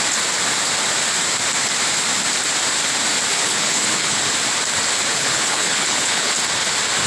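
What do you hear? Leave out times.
Heavy thunderstorm rain pouring steadily, an even hiss.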